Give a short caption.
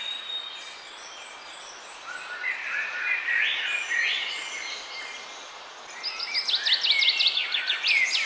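Several songbirds singing and calling over one another.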